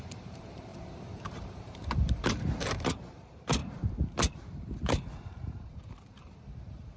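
Utility knife cutting through an asphalt shingle against a metal roof valley: a run of scraping with about six sharp snaps, starting about two seconds in and lasting about three seconds.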